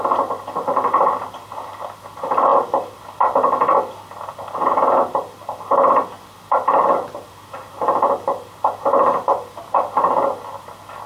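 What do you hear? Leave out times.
The sound decoder of a Bachmann Class 416 EMU model playing its Legomanbiffo sound file through the model's small speaker while the unit stands still.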